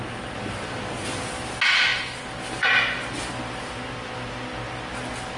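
Two sharp wooden clacks about a second apart, each ringing briefly: aikido jo staffs striking together in paired practice.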